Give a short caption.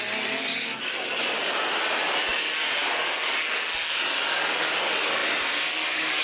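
Several banger-racing cars racing flat out on a dirt oval, their engines revving loudly and overlapping as they pass.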